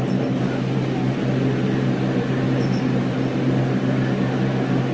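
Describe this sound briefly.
Steady low mechanical hum of a running appliance or fan in a room.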